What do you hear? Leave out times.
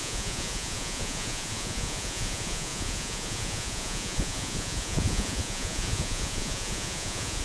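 Steady, unbroken rush of a waterfall's falling water.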